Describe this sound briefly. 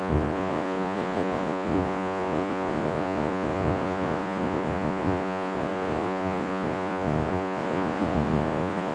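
Steady rushing of river water through a riffle, with a few brief light knocks.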